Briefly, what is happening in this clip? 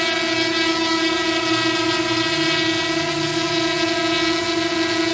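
DJI quadcopter drone's propellers and motors running at a hover, a steady buzzing whine made of several held tones that does not change in pitch.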